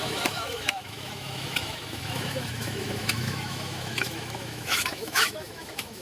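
Scattered sharp knocks and taps of a large cutting knife against a wooden block as fish is cut up. Under them runs a low drone that swells in the middle and fades about five seconds in.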